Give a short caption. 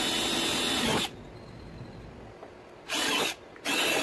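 Cordless drill with a twist bit boring a hole through a plastic kayak hull, run in spurts.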